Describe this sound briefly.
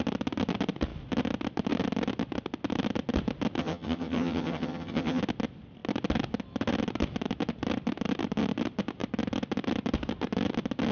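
Aerial fireworks shells bursting in a dense, near-continuous barrage of loud bangs and crackles.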